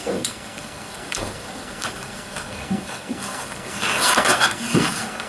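Hands handling a clear acrylic ruler and quilted fabric on a cutting mat: a few light clicks, then the fabric rustling as it is smoothed and moved, loudest near the end.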